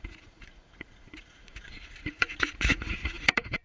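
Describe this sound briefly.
Handling noise from an action camera being carried and fixed in place.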